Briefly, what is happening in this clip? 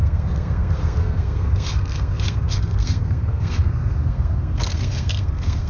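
Steady low outdoor rumble throughout.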